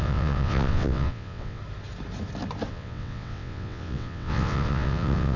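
Ford F-350's 7.3-litre Power Stroke turbo-diesel V8 idling steadily. A few light clunks of gear being set into the pickup bed sound over it.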